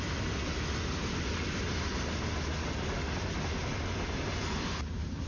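Freight train of open wagons passing close by: a loud, steady rumble and rush of wheels on rail. About four and a half seconds in, the high hiss drops away suddenly, leaving the low rumble.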